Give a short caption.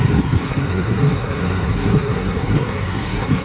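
A John Deere 5310 farm tractor's three-cylinder diesel engine running, heard in short clips that cut in and out abruptly.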